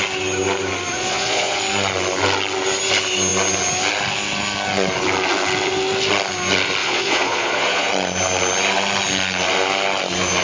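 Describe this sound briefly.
Align T-Rex 500X electric RC helicopter flying: the motor whine and rotor blade sound rise and fall in pitch as it manoeuvres.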